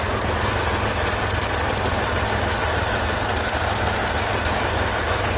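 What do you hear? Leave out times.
Heavy machinery running: a steady diesel engine rumble under a constant high-pitched whine and a wide hiss of mechanical noise.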